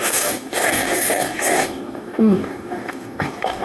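A person slurping instant stir-fry noodles off chopsticks: a few quick slurps in the first two seconds, then a short hummed "mm".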